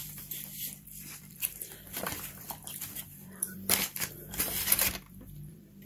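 Close-up eating sounds: chewing and mouth noises with scattered clicks and scrapes as mac and cheese is eaten from a plastic spoon. A few sharper clicks come about three and a half and four and a half seconds in, over a faint steady hum.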